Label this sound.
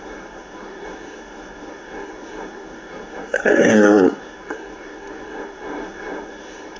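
mains hum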